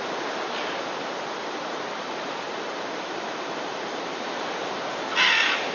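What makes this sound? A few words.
macaw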